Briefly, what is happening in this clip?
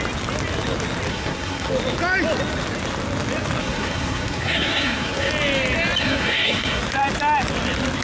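Touch rugby players' shouted calls across the pitch.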